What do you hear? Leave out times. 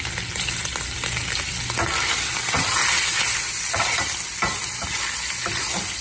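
Diced hot dog sizzling in hot oil in a nonstick frying pan.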